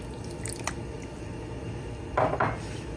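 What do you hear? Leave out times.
Cookware handling over a pot of soup.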